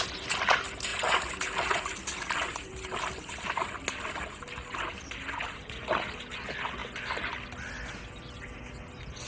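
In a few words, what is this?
rustling vegetation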